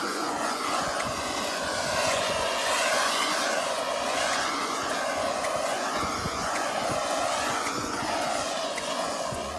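Handheld butane blow torch flame playing over the inside of the wooden hive box to char the timber: a steady hissing roar that wavers slightly as the torch is moved.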